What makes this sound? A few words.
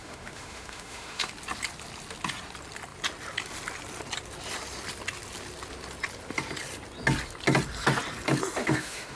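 spoon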